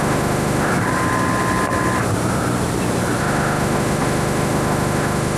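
Steady hiss and low hum of an old tape recording, with no distinct sound event; a faint two-note tone sounds for about a second, starting about half a second in.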